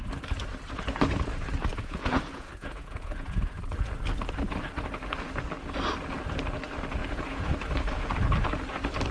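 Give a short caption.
Mountain bike riding down a rough, rocky trail: tyres crunching over rock and dirt and the bike rattling with many irregular knocks. Wind buffets the camera microphone with a heavy rumble.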